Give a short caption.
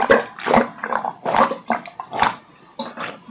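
Someone chugging bottled Evian water straight from a large plastic bottle.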